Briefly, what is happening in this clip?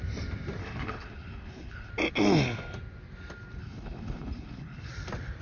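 Tailgate of a 2019 Ford F-150 pickup being unlatched and lowered.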